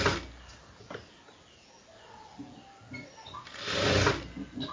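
Sewing machine stitching a puff sleeve onto a blouse in two short runs, one just after the start and one about three and a half seconds in, each lasting under a second. A few short clicks come between the runs.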